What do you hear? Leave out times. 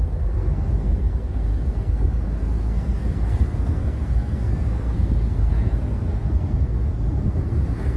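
Isuzu V-Cross pickup driving slowly over a snow-covered track: a steady low rumble of engine and road noise, with wind buffeting the microphone.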